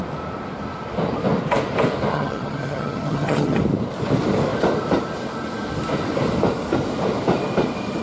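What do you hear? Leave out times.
Kintetsu limited express electric train passing through the station at low speed, its wheels clacking over the rail joints over a low steady hum.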